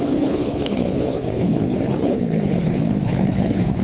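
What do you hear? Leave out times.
Motocross dirt bike engine revving up and falling back again and again through the corners, with other racing dirt bikes close by, heard muffled from the rider's helmet camera.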